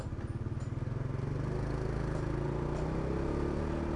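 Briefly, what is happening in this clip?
A Honda Wave underbone motorcycle's single-cylinder four-stroke engine running while riding in traffic, heard from on the bike along with road and wind noise.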